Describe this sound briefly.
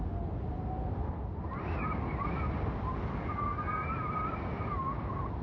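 Ambient outro of a hip-hop track.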